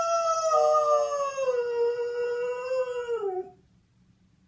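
Borzoi howling: one long howl that slides slowly down in pitch and stops about three and a half seconds in.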